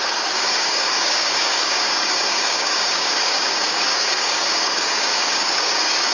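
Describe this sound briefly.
Steady road noise from a moving car: an even hiss of tyres and wind that holds level throughout, with hardly any low rumble.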